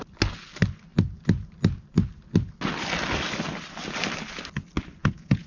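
Tent stake being pounded into frozen ground with a makeshift hammer: seven sharp knocks at about three a second. Then a couple of seconds of rustling, and a run of quicker, lighter taps near the end.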